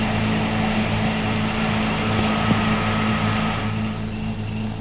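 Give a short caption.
Steady mains hum and hiss from an old film soundtrack.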